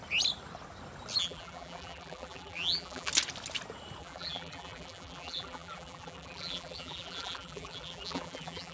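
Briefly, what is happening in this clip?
A small fish thrashing in a shallow puddle of water on grass as it is caught by hand: a run of short, sharp splashes and slaps.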